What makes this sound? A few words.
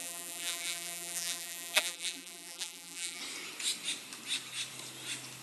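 ambience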